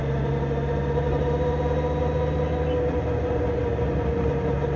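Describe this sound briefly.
Kawasaki Z900's inline-four engine running while riding, its pitch rising and falling gently with the throttle.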